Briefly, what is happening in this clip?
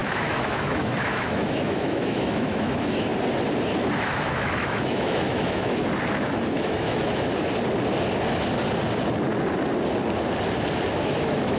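Steady wind rushing over the microphone of a skydiver's camera.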